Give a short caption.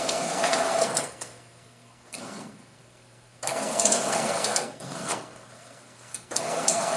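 Martin Yale GC10 business card slitter running, feeding and cutting sheets one after another with its rotary slitting and cross-cut blades.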